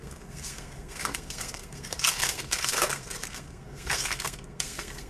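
Wrapper of a Panini Prizm basketball retail card pack crinkling and tearing as it is ripped open by hand, in several short, irregular rustling bursts.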